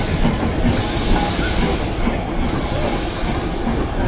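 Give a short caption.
Tank steam locomotive LNER No. 985 moving off with a wooden carriage.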